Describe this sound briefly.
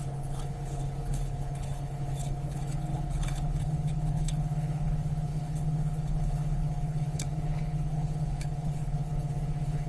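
Light rapid clicking of a ratcheting wrench backing lock nuts off the water pump housing studs of an outboard lower unit, over a steady low hum.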